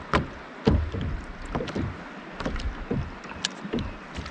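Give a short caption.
Small waves slapping and knocking against a plastic fishing kayak's hull.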